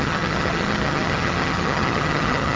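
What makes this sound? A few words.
tractor engine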